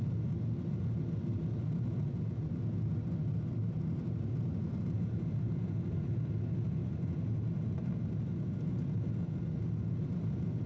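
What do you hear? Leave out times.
Steady low rumble inside a Boeing 747-8 cabin in flight: engine and airflow noise heard from a window seat over the wing.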